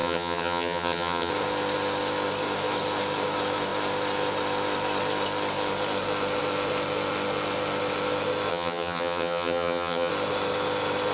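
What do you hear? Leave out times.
Koi tank's water pump running with a steady hum, while water splashes and trickles continuously from the filtration into the tank.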